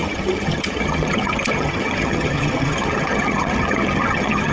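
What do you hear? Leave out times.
Underwater ambience heard through a diving camera's housing.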